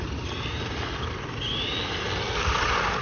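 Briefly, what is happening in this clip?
Ingqu SL-119A 1/12-scale RC monster truck driving on concrete, its small brushed 390 electric motor whining, with a few short rising whines as it speeds up.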